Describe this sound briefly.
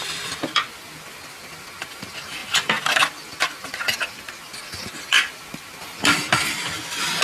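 Light clicks, taps and knocks of small plastic and cardboard toy pieces being handled and set down on a wooden table, with the plastic door of a toy fridge being shut. The knocks are scattered.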